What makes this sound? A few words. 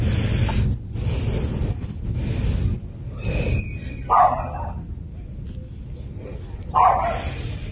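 animal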